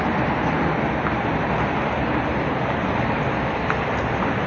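Steady road traffic noise from a busy city road, a constant hum of passing vehicles.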